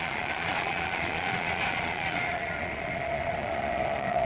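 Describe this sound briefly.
Avanti West Coast Class 390 Pendolino electric train passing through the station at speed.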